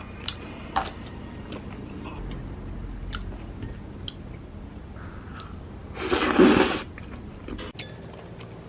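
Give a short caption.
Close-up eating sounds: quiet chewing of noodles, with wooden chopsticks and a wooden spoon clicking and scraping on a ceramic plate.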